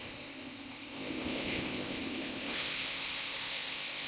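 Steady hiss of air suction over a low machine hum, growing louder about a second in and brighter near three seconds: a vacuum line drawing the air out of the rubber envelope around a retreaded truck tyre.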